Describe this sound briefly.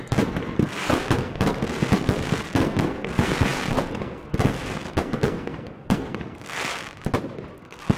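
Aerial fireworks going off in quick succession: many sharp bangs with dense crackling between them.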